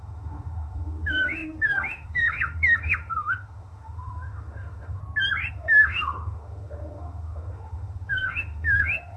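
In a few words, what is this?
cockatiel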